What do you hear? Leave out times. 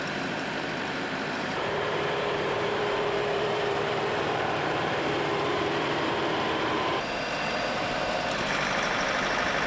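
TYM T654 tractor's diesel engine running as its grapple carries concrete blocks and dumps them.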